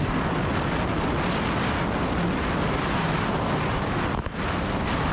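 Kawasaki Ultra 310 jet ski's supercharged four-cylinder engine running at speed through ocean chop, its drone half buried under heavy wind noise on the microphone. The level dips briefly about four seconds in.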